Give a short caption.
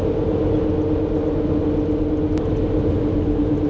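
Road noise inside a moving vehicle cruising on a highway: a steady drone over a low rumble.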